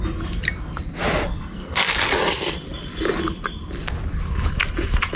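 A person eating close to the microphone, biting and chewing a piece of bread dunked in tea. There is a loud noisy bite about two seconds in, then a run of sharp clicks near the end.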